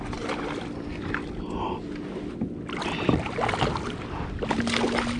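Water sloshing and knocking against a fishing kayak's hull, with scattered knocks and rustles, two of them louder about three and five seconds in, over a faint steady hum.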